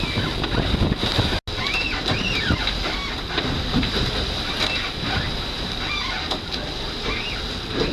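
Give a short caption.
Wind buffeting the microphone and water rushing along the hull of an 11 metre one design racing yacht sailing hard through choppy water, a steady loud rush.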